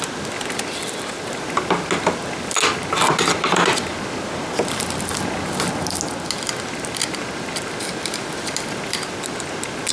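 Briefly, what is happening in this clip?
Dry woven rush seat cord rustling, crackling and scraping as it is pried back from a chair's corner joint with fingers and a thin steel blade. The sounds come in scattered short bursts.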